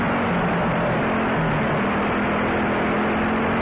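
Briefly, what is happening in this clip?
Racing go-kart engine running hard close by.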